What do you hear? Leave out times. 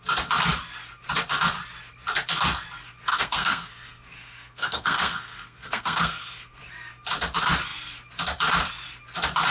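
LEGO MINDSTORMS Robot Inventor MindCuber-RI robot working a Rubik's Cube.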